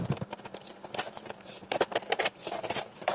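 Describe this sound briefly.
Small clicks, scrapes and rattles of a screwdriver working screws out of the plastic underside of a Xiaomi Vacuum Robot V1, with the hard plastic casing being handled.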